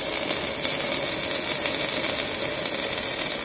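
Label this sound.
MIG welder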